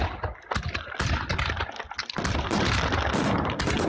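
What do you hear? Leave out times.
Firework battery in the Bolognese style (batteria alla bolognese): a dense, unbroken string of rapid firecracker reports and crackling, with a deep rumble underneath.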